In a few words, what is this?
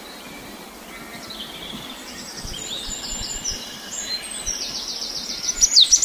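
songbird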